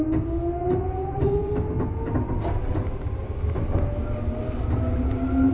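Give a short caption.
Seibu 2000 series electric train pulling away.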